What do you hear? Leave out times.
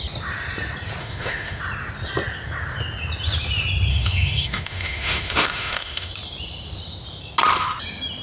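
Songbirds chirping and singing in the woods, with scattered small clicks.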